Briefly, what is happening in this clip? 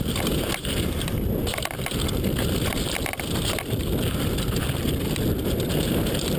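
Downhill mountain bike descending a rough dirt and rock trail, heard up close on the rider: a steady, loud rumble of tyres and wind with frequent rattles and knocks over the bumps.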